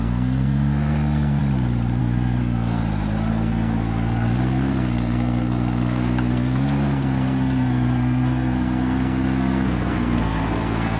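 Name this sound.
car engine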